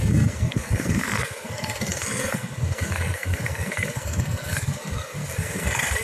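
Many motorcycle engines running and pulling away as traffic streams across a railway level crossing.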